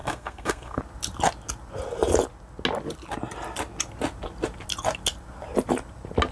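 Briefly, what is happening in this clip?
A person chewing and biting into rice bibimbap and kimchi, picked up close by a clip-on microphone. Irregular short clicks of chopsticks and a spoon against the bowls come throughout.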